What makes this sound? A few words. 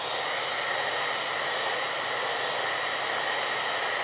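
hair dryer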